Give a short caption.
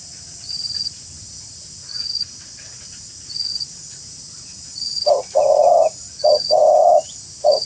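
Spotted dove cooing.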